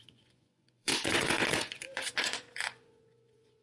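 Tarot cards being handled on a table: a dense patter of crisp clicks and slaps for about a second, starting about a second in, then a few scattered clicks.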